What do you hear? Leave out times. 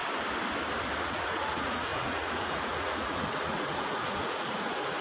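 A fast, swollen river rushing over rocks in muddy white-water rapids, a steady, unbroken wash of water noise.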